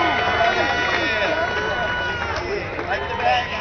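Indistinct crowd chatter: many overlapping voices talking, with no single clear speaker, and a few steady background tones that fade out about halfway through.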